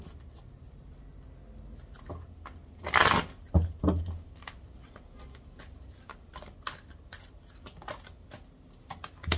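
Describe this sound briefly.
A deck of affirmation cards being shuffled and handled by hand over a cloth-covered table: scattered soft riffles and taps, with four louder bursts of shuffling spread through.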